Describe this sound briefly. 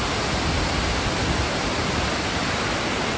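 Tall waterfall with many strands falling down a cliff into a rocky stream: a steady, even rush of falling water, with an uneven low rumble beneath it.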